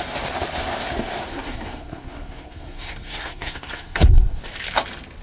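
Large soft car-wash sponges being squeezed in thick dish-soap foam: wet squelching and crackling of bursting suds, loudest in the first two seconds, with scattered small clicks. A loud low thump comes a little past four seconds in.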